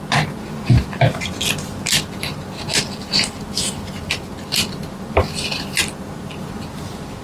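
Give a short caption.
Paper and thin card inserts of an iPhone box being handled: an irregular string of short, crisp taps, clicks and rustles as pieces are lifted out and set back into the box tray.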